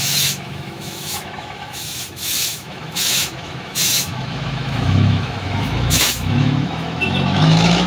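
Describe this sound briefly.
Compressed air hissing from a tire-shop air hose in repeated short bursts as a tire is inflated, over the engine hum of passing road traffic.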